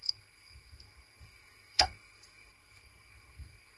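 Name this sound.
fly-tying tool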